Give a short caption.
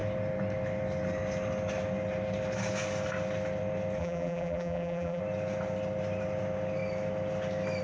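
Quail chicks peeping.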